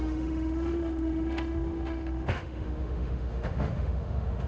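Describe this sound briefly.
Slow-moving tie work train rolling past close by.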